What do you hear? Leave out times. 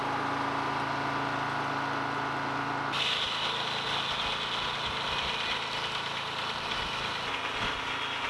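Detroit Diesel engine running steadily, driving the sawmill's large circular saw blade through belts.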